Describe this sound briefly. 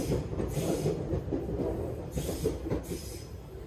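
Sydney electric suburban train running along the platform: a steady rumble of wheels on rail.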